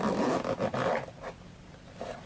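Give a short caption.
Zipper on a hard-shell camera carrying case pulled open in two long runs.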